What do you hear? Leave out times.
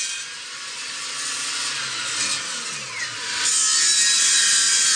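Table saw ripping a thin sheet of 6 mm plywood: a loud, high-pitched cutting noise from the blade.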